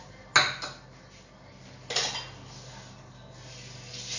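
Two sharp clinks of kitchen dishes and metal utensils about a second and a half apart, the first the louder, the second ringing briefly. A soft hiss builds near the end over a steady low hum.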